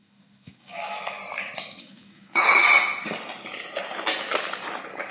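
Metal whisk stirring and scraping cake batter in a plastic bowl, starting about half a second in. About two and a half seconds in, a sudden loud, squeaky sound rises above the scraping.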